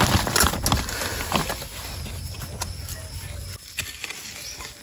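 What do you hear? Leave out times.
Soil being pushed by hand and scraped with a small hand spade into a planting hole.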